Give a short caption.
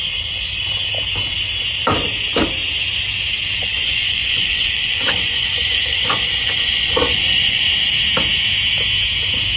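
About half a dozen sharp knocks and taps from hand work on the go-kart's engine mount.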